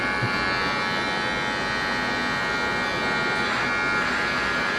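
Electric hair clippers running steadily while cutting hair on the side of a head down to zero.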